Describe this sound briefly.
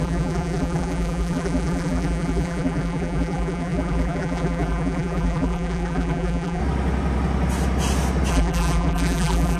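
2022 PACCAR MX-13 inline-six diesel engine idling steadily.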